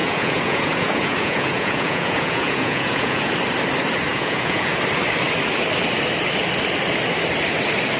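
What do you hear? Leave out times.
Rushing water of a rocky mountain stream and a small waterfall, a steady unbroken rush.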